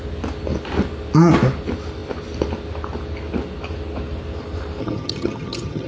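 Close-up chewing of a bite of chocolate-coated, nut-topped ice cream cone, heard as faint scattered mouth clicks. About one and a half seconds in comes a loud hummed "mm-hmm".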